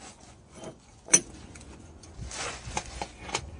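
Metal clicks and light knocks as a bolt beside the starter is twisted and worked by a gloved hand. There is one sharp click about a second in, and a run of smaller clicks in the second half.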